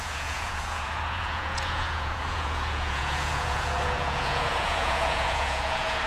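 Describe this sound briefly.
Deep rumble of a large engine passing by, with a drone that falls slightly in pitch.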